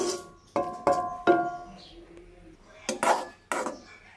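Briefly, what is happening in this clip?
A spatula knocking and scraping in a metal wok during stir-frying.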